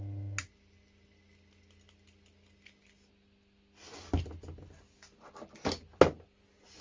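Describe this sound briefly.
Brushless washing machine motor running with a mains hum and whirring.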